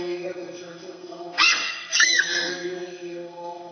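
Church organ holding sustained chords, broken about one and a half and two seconds in by two loud, short squeals, each sweeping up and then back down in pitch.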